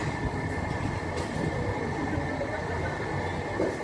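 Steady restaurant din: a constant ventilation roar with a faint steady whine, low background chatter, and a couple of light utensil clinks.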